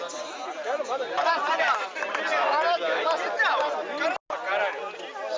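A group of people chattering, many voices overlapping at once, with a very brief dropout of the sound just after four seconds in.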